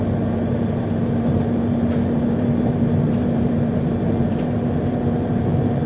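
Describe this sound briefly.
Steady running noise heard from inside an E3-series Komachi mini-Shinkansen car moving at speed, with a constant low hum and a fainter higher tone and a few faint clicks.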